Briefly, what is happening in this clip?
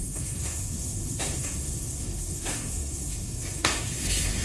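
Light clicks and knocks of hard plastic toy pieces being handled and set down on a tiled floor, a few times.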